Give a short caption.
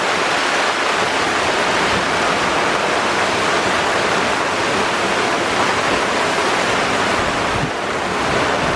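Squall wind gusting over the microphone in a sailboat's cockpit, over a continuous hiss of rain and breaking seas.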